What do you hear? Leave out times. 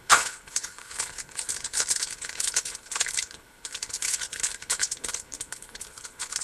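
Foil hockey card pack being handled and torn open.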